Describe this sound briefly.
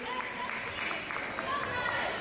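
A basketball bouncing on a gym's hardwood floor during play, with short knocks throughout, mixed with voices echoing in the large gym.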